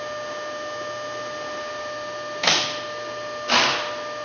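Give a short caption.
Stationary electric train at a station platform: a steady electrical hum with a few fixed whining tones, typical of an electric multiple unit's onboard equipment running while it waits.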